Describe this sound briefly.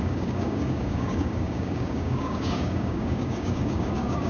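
Graphite pencil rubbing and scratching on paper, drawing a building's windows.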